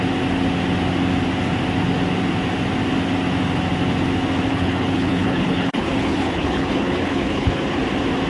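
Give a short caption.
Steady machinery hum.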